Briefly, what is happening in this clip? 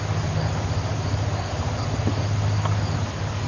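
Field insects singing a steady, high-pitched trill over a low hum.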